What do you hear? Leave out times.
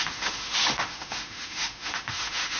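Hands rubbing and smoothing across the pile of a woven area rug: a steady scratchy brushing, with a few sharper scrapes.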